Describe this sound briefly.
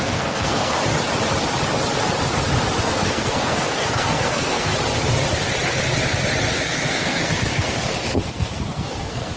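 Water from a tiered stone cascade fountain splashing steadily down its ledges into the basin as a constant rushing hiss.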